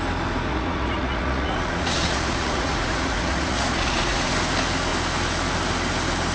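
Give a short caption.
Fire engine running steadily at pumping speed to feed a hose line, with the hiss of the water stream striking the burned van.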